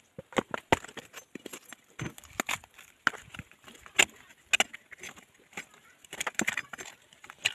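Irregular sharp knocks and cracks of grilled, charred turtle shell being broken apart and handled with a knife on a bamboo-slat table.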